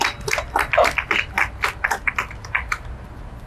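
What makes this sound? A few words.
bell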